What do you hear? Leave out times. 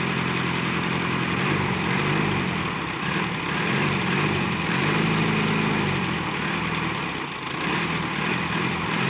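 Caterpillar 428C backhoe loader's four-cylinder diesel engine idling steadily.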